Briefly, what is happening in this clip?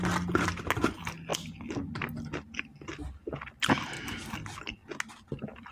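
Chewing and biting crispy fried chicken, with many short, irregular crunches.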